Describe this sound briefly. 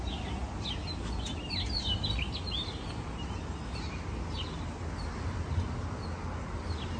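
Wild birds chirping in many quick short notes over a low rumble.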